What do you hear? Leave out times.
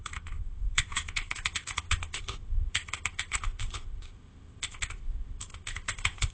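Typing on a VicTsing PC320A tenkeyless mechanical keyboard with clicky Outemu Blue switches and PBT keycaps: quick runs of sharp key clicks with short pauses between them.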